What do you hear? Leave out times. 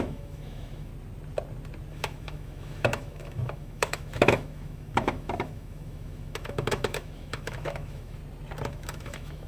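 Irregular light clicks and knocks of a steam iron being set down and pressed over fabric and fusible interfacing on a towel-padded board, over a faint low hum.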